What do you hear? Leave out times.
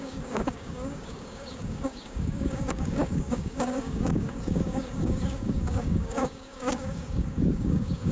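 Steady buzzing of a mass of honey bees from an open hive.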